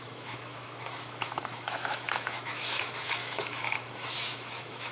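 Pencil writing on a paper sketch pad: short scratchy strokes with a few sharp ticks of the lead on the paper, busiest from about a second in to about four seconds in.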